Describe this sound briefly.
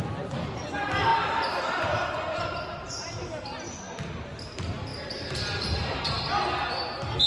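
A basketball bouncing on a hardwood gym floor during play, the thumps echoing in a large hall over the voices of players and spectators.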